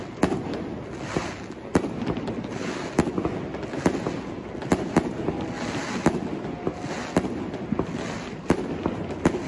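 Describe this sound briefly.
Fireworks bursting overhead.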